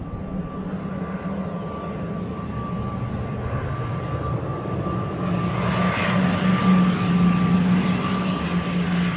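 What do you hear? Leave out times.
ATR 72-600 turboprop's engines and propellers during landing: a steady drone with a high whine over a low hum, growing louder.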